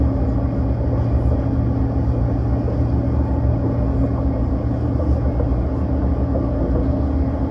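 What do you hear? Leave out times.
Vitória a Minas passenger train running along the track, heard from on board.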